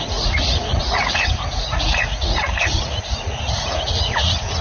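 Jungle bush quail calling: short, sharp high-pitched chirps, about ten notes scattered unevenly over a few seconds.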